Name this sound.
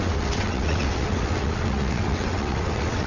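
bus engine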